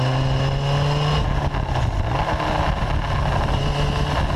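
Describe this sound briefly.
Motorcycle engine running at road speed under heavy wind rush on the microphone.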